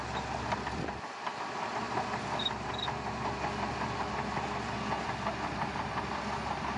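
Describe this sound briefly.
Shantui DH17C2 bulldozer's diesel engine running steadily as the dozer works sand.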